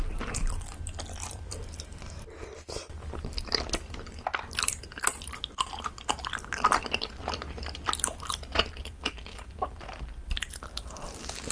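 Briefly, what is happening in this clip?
Close-miked chewing and biting of a whole gimbap roll, rice wrapped in seaweed: a dense, continuous run of small crackles and mouth clicks.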